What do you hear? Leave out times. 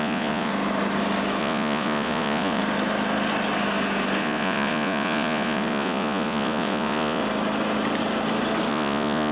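Riding lawn mower's engine running steadily while the mower drives across grass, a loud even drone with a constant low hum.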